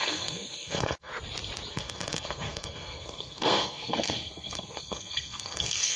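Large banana leaves rustling and snapping as they are handled and cut from the plant with a sickle, with scattered sharp cracks; the loudest comes just before three and a half seconds in.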